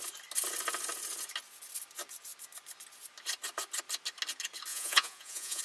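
Sandpaper rubbed by hand over the blade of a turned plum-wood letter opener. It starts as an even rubbing, then from about a second in turns into short, quick back-and-forth strokes, several a second, which ease off near the end.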